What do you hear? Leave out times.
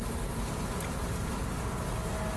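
Tesla Model S Plaid at track speed, heard from inside the cabin: a steady rush of wind and tyre noise. Over it.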